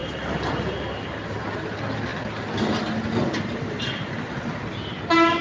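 Street traffic noise with one short, loud horn honk about four and a half seconds in.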